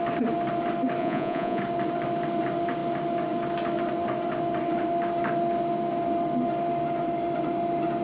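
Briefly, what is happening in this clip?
Electric treadmill running.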